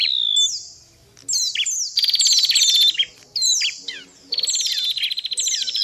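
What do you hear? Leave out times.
Bird-lure recording of small songbirds calling without a break: golden-bellied gerygone (remetuk laut), white-eye (pleci) and red-headed prenjak voices layered together. It is a dense mix of quick, high, descending whistles and rapid chattering trills, played as a lure to draw wild birds in.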